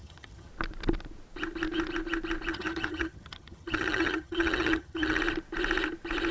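Airsoft gun firing on full-auto with a buzzing whine: one burst of about a second and a half, then five short bursts in quick succession. A few knocks come just before the first burst.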